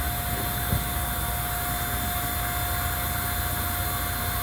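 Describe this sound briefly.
Propane dispenser filling a cylinder.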